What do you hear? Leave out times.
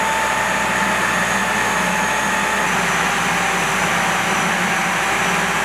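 Crane engine running steadily while it hoists a roller coaster car, with faint drifting whines over the machine noise.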